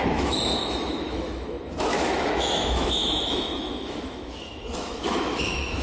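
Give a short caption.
A squash rally.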